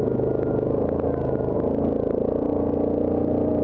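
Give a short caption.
Yamaha Grizzly ATV engine running at low trail speed.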